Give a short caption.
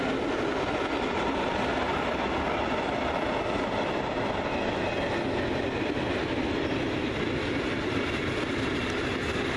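Long freight train passing behind an electric locomotive, its car-transporter, open and tank wagons rolling by with a steady rumble of wheels on the rails.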